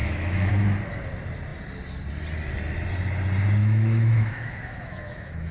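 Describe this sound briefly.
Honda CG 150 Fan motorcycle's single-cylinder four-stroke engine accelerating.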